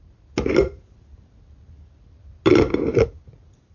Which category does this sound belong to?
Sound effects > Objects / House appliances